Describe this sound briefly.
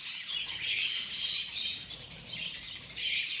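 A large flock of budgerigars chattering and chirping nonstop while feeding, many birds calling over one another in a dense, high warble, with a few wing flutters.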